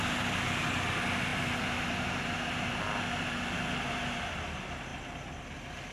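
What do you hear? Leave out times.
Diesel engine of a Sakai pneumatic-tyred road roller running steadily as it compacts a fresh asphalt patch.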